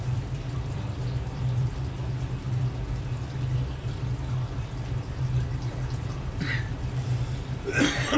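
A steady low hum throughout; near the end a person coughs harshly and clears their throat, reacting to the burn of extremely spicy popcorn.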